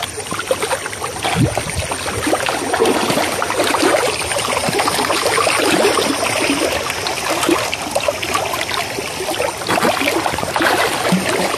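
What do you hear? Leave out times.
Small waves lapping at the shore.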